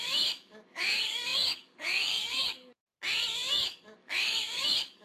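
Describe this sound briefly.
Animal calls.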